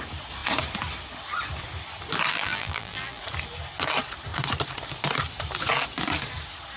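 Metal ladle clacking against a plastic colander and the pot as vegetable pieces are scooped up and dropped into a simmering pot. Several sharp, irregular knocks sound over a low, steady rumble.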